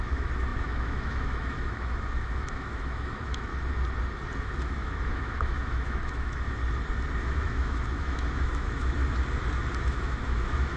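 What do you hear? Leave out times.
Motorcycle riding at speed: steady wind rumble on the microphone over the engine and tyre noise.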